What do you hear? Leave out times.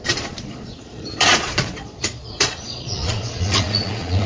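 Small metal hand hoe chopping and scraping loose soil while filling in around a newly planted seedling: irregular sharp knocks and scrapes with dull thumps.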